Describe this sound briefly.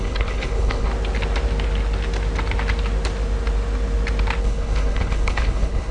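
Computer keyboard typing, a scattered run of key clicks, over a steady low hum.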